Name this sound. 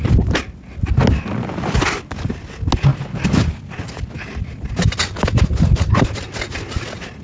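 footsteps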